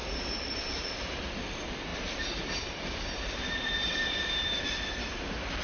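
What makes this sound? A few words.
train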